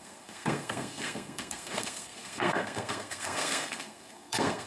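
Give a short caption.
Four sharp clinks and knocks.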